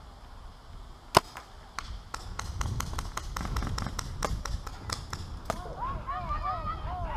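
Magazine-fed paintball markers firing: one sharp shot about one and a half seconds in, then a rapid, irregular string of shots over the next four seconds. A low rumble of movement runs under them, and distant shouting comes in near the end.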